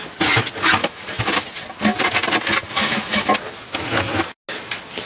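Irregular light knocks, scrapes and rustles of hands handling equipment on a workbench, broken by a brief dropout about four and a half seconds in.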